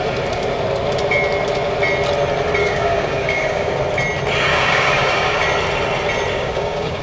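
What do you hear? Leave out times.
LGB G-scale model trains running on garden-railway track, a steady rumble of wheels with clicks over the rail joints.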